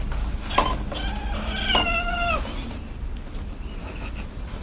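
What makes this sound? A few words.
kitten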